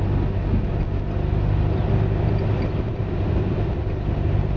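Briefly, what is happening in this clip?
Motor vehicle engine running steadily: a continuous low drone.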